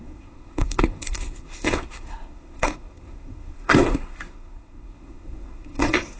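Handling noise as a coiled headset cable with its USB sound card, a manual and a mesh carry bag are put down on a tabletop by gloved hands. A few scattered light knocks and rustles, the loudest about three and a half seconds in.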